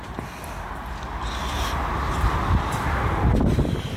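Low rumble of wind buffeting the microphone, with handling noise as the camera is carried along. It builds after about a second, with a louder bump about three and a half seconds in.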